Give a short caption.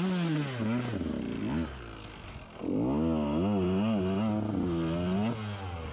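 2018 KTM 150XCW's two-stroke single-cylinder engine revving up and down again and again.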